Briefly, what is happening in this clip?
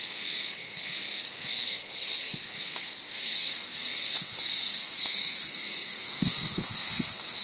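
A dense chorus of cicadas.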